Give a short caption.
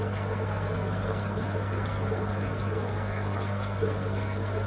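Aquarium water bubbling and trickling steadily over a constant low hum.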